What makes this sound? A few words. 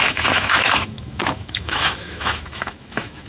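packaging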